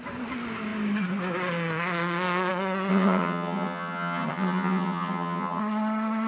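Hyundai i20 WRC rally car's 1.6-litre turbocharged four-cylinder engine accelerating hard away. Its note dips early on, then climbs steadily, with two sharp cracks where it shifts up, one past the middle and one near the end.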